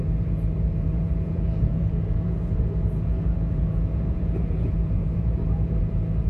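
Steady running noise inside a Northern Ireland Railways diesel multiple unit in motion: a constant low drone with a steady hum, unchanging throughout.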